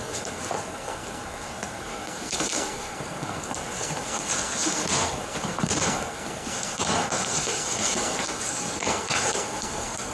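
Rubber pig toy being dragged by a ferret across a hardwood floor: scattered brief scuffs and bumps, the loudest about four and a half and five and a half seconds in.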